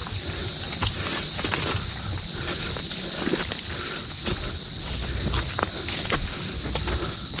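A steady, high-pitched insect drone, with irregular footsteps and rustling through undergrowth on a forest trail.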